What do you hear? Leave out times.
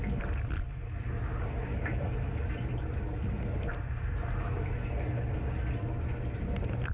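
Kenmore 587.14132102 dishwasher in its wash phase, heard from inside the tub. The circulation pump runs steadily under a rush of water sprayed from the bottom wash arm onto the dishes and racks.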